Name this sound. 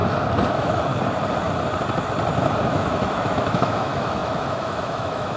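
wind noise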